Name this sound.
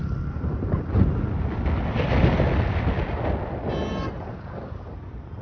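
road traffic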